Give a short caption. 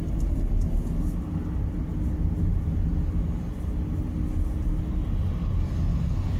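Inside a moving Volkswagen Golf Mk7.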